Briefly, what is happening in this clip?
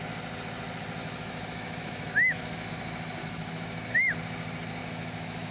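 Telescopic boom lift's engine running at a steady pitch while the boom is worked from the basket.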